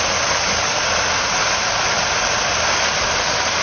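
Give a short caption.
Steady rushing noise of heavy construction machinery running, a boom concrete pump truck among it.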